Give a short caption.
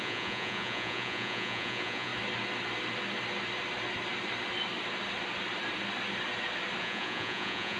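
Steady running noise of a Doosan CNC vertical machining center: an even hiss with a faint low hum and a few thin steady tones, and no cutting.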